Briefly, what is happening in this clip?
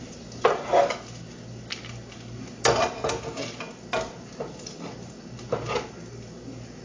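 Metal tongs clinking and scraping against a pan on the stove in four short bursts as pieces of turkey are turned and lifted, over a light sizzle of frying.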